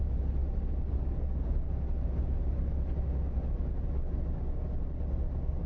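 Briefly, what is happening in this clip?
Semi truck cruising at highway speed, heard from inside the cab: a steady, loud low drone of engine and road noise with no change.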